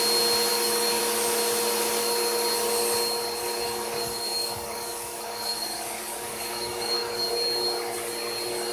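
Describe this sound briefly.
Vacuum cleaner running steadily, a motor hum with a high steady whine over rushing air, as its brush nozzle is drawn over a cat's fur. The loudness and tone waver slightly as the nozzle moves.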